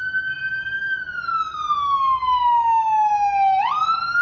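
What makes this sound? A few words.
ambulance siren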